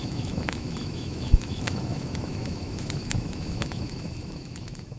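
Night campfire ambience: a wood fire crackling with scattered sharp pops, the strongest about one and a half seconds in, over crickets chirping steadily. It fades out near the end.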